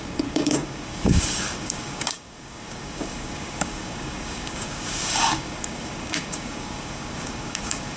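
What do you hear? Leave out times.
Handling noises: sharp clicks and knocks of metal alligator clips and a copper-taped card being moved on a tabletop.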